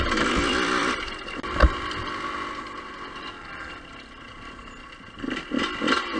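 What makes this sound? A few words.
dirt bike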